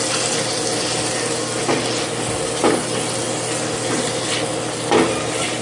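Shrimp and sliced bell peppers sizzling steadily in a nonstick frying pan, with a spatula scraping the pan a few times, the last stroke the loudest.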